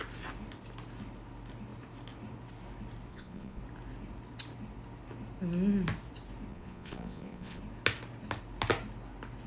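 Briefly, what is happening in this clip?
A person eating rice and ground beef: chewing.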